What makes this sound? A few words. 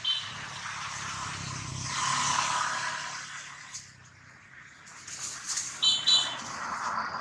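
monkey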